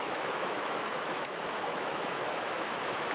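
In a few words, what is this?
stream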